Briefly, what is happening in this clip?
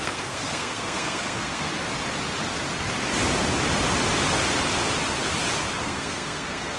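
Pacific Ocean waves washing in a steady hiss.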